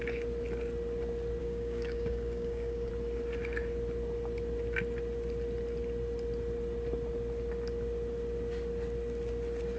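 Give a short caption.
Soft chewing of a sandwich.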